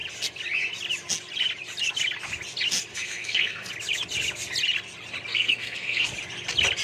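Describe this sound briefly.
Many budgerigars chattering together: continuous warbling and chirping, dense and high, with frequent sharp chirps.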